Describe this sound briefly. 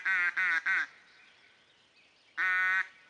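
Loud duck quacking in four runs of about five to nine quacks each.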